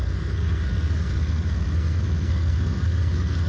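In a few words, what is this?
diesel locomotive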